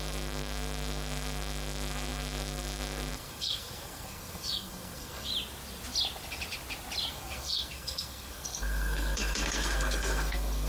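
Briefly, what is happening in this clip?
Electric stand mixer running in three stretches, a steady motor hum, the first stretch the loudest, beating a batter in a steel bowl.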